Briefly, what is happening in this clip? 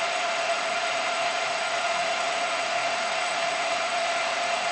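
Steady workshop hum and hiss with a faint, even high whine; no cutting or impacts.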